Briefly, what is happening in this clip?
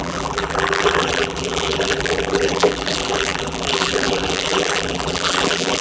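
Ice skate blades scraping and gliding on hard natural black ice as skaters pass, with many short strokes and clicks.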